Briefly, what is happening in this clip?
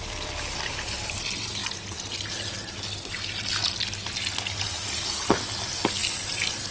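Chicken curry with tomatoes sizzling and bubbling in a large steel wok over a wood fire while it is stirred with wooden spoons, with occasional sharp knocks of a spoon against the pan.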